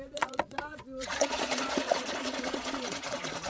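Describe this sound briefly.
A hand sloshing and scooping through fresh buttermilk in a large aluminium churning pot, gathering the butter churned out of the lassi.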